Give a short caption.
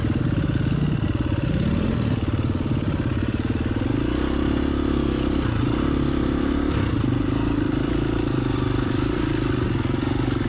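Dirt bike engine running continuously on a trail ride, its pitch rising and falling several times as the throttle is opened and closed.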